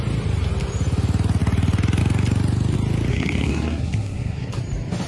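Motorcycle engine running close by, rising in pitch as it speeds up about two and a half to three and a half seconds in, over the steady sound of street traffic.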